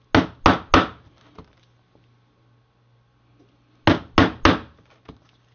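Mallet striking a five-prong stitching chisel through thick leather, punching stitch holes. Two sets of three sharp blows, about three a second, a few seconds apart, each set followed by a faint tick.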